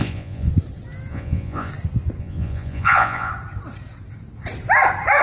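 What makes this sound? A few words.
dog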